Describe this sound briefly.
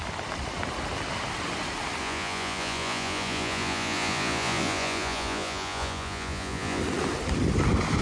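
Sea waves breaking on a sandy beach strewn with rocks and washing up and back, in swells.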